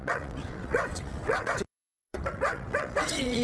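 A dog barking and yipping in short rising calls, with the sound cutting out completely for a moment a little past halfway.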